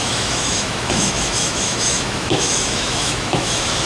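Apple Pencil stroking across an iPad Pro's glass screen: faint, scratchy swishes in about four strokes of a second or less, with a few light taps as the plastic tip touches down.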